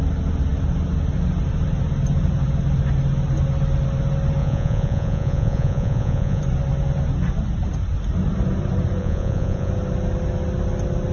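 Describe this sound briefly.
Steady engine and road rumble of a car heard from inside the cabin while driving on a wet highway.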